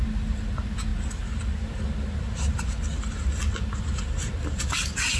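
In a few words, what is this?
yarn rustling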